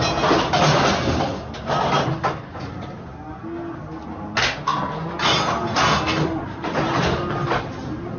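Steel cattle crush clanking and rattling as its gates and bail are worked, a run of sharp metal knocks, the loudest near the start and about four and a half seconds in.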